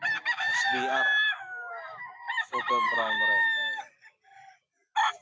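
Gamefowl roosters crowing loudly: two long crows, then a third begins near the end.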